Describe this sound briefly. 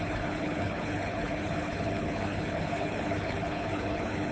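WAG5 HA electric locomotive cold start.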